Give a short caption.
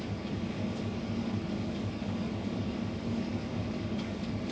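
Steady low mechanical hum that does not change.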